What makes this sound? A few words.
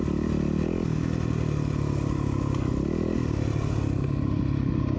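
dirt bike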